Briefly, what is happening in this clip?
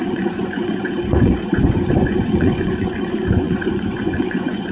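Toyota LandCruiser Troop Carrier engine idling while bogged, with irregular low bubbling and gurgling from its exhaust pipe submerged in the puddle.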